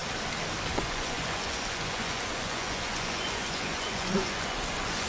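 Steady background hiss from the recording, with a few faint clicks and no speech.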